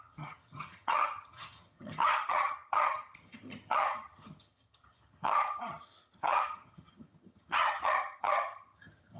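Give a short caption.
West Highland Terrier barking during play, in quick runs of sharp barks broken by short pauses.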